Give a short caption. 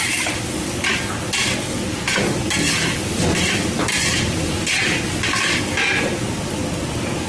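Shredded cabbage, carrot and peppers stir-frying in a large wok, with a steady sizzle.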